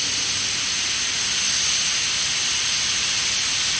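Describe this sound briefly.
Pneumatic cylinders of a stainless-steel cattle slaughter box working.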